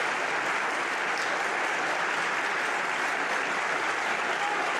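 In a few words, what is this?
applause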